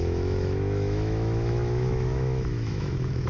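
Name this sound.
dirt bike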